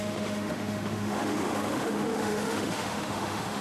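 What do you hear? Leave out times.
Small engine of a miniature park train running at a steady low drone, heard while riding aboard.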